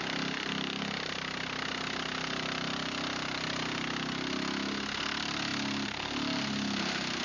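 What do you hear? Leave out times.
Tractor engine running hard under load while a PTO-driven drum mulcher head shreds trees and brush: a steady heavy machine noise with a dense grinding hiss, the engine note shifting as the cutter bites into the wood.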